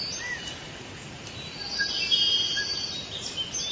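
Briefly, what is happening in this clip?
Forest ambience.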